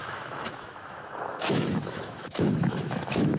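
Kord 12.7 mm heavy machine gun firing: loud reports about once a second, each ringing out briefly.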